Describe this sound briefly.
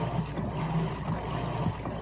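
Electrolux LTC15 top-loading washing machine agitating in its wash cycle: a rhythmic churning of water and clothes over the drive's hum. The basket is turning loose because the clutch coupling does not lock it.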